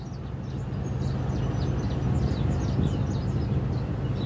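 Many quick, high bird chirps over the steady low hum of a boat's engine and the rush of its wake water.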